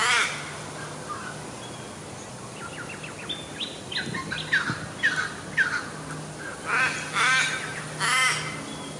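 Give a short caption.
Harsh, raspy begging calls from a nestling in a brown thornbill's nest as it is fed.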